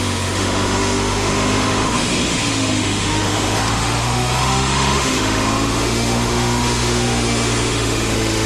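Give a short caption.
Kawasaki KLX230SM's single-cylinder engine through its aftermarket Delta Barrel4-S exhaust, running under way as the bike accelerates and eases off, its pitch rising and falling several times, over wind rush.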